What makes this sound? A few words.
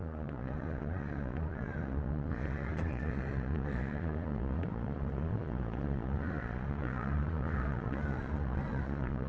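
crow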